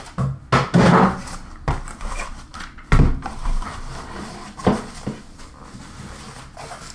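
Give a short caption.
A hockey card box being opened and unpacked by hand: scattered knocks and taps of cardboard and card holders.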